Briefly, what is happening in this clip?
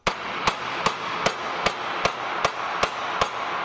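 Hammer striking a metal driver to drive the oil seal into a Jaguar XJ6 Series II IRS output shaft housing.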